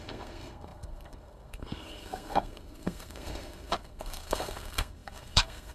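Cling film crinkling and rustling as it is wrapped tightly around a sandwich. It starts about one and a half seconds in and goes on in irregular crackles, with two louder sharp snaps.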